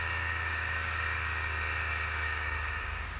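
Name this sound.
paramotor engine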